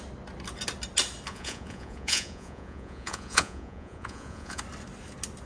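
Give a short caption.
Irregular plastic clicks and clacks of a cassette tape being handled: a level test tape picked up and loaded into the cassette deck's tape well, over a low steady hum.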